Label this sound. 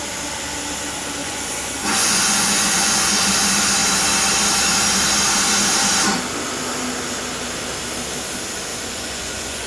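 steam locomotive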